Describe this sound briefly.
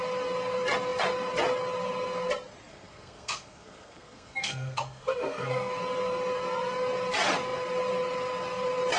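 Desktop printer printing.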